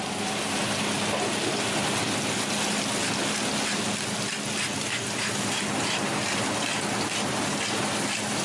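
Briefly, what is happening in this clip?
A tied roll of meat and cremini mushrooms sizzling steadily in hot oil in a stainless steel pot.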